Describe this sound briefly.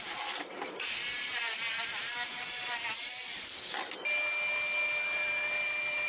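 Woodworking power tools working plywood in quick succession: a drill boring into the board.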